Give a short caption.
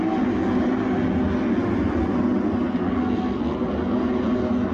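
Several motocross bikes racing on a dirt track, their engines revving together, rising and falling in pitch as they accelerate and shift.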